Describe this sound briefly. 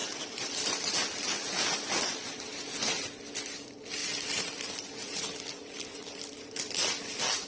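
Clear plastic wrap and foam sheeting rustling and crinkling as they are handled and wrapped around a bundle.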